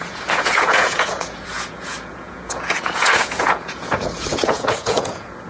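Handling noise of the recording phone or camera being picked up and positioned: a string of irregular knocks, bumps and rubs that stop about five seconds in.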